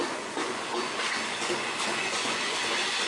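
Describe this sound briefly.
Freight train cars rolling past on a curve: steady wheel-on-rail noise.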